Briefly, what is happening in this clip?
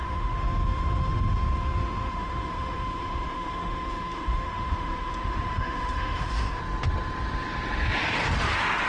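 Wind rumbling on the microphone.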